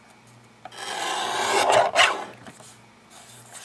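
Fiskars paper trimmer's blade carriage drawn along its rail, slicing a thin sliver off a sheet of paper: a scratchy rasp of about a second and a half that grows louder toward its end, then a faint brief rustle.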